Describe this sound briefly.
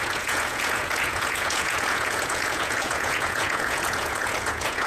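Audience applauding.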